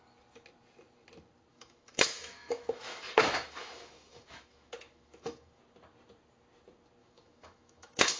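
Pneumatic brad nailer driving brads into plywood: a sharp shot with a quick hiss of air about two seconds in and again near the end, with light knocks and taps from handling the wood between.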